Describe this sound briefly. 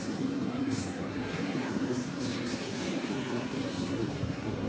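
Double-stack intermodal container cars of a freight train rolling past, steel wheels running on the rails in a steady loud rumble, with brief high screeches a few times.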